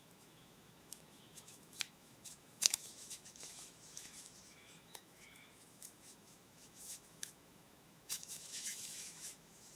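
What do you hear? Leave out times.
Crochet hook and yarn being worked by hand while single crochet stitches are made: faint, intermittent rustling of yarn with a few light clicks.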